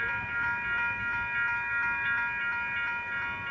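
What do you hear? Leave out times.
Railroad crossing warning bell ringing steadily over a low rumble.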